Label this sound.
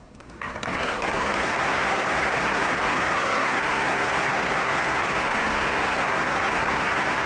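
audience applause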